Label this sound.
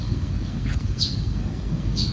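chirp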